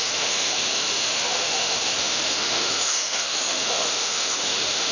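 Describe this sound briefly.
Automatic board feeder on a pallet-making line running.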